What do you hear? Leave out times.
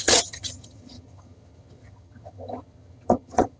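Hands handling a box of hockey trading cards: the cardboard lid and inner tray scraping and rubbing, and the pack and cards sliding out.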